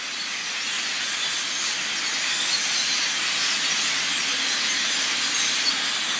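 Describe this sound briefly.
Recorded storm ambience.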